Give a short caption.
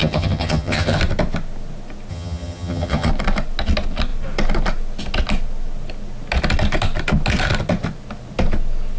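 Computer keyboard typing in quick bursts of keystrokes, with short pauses between the bursts.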